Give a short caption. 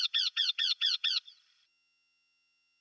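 Eurasian wryneck singing.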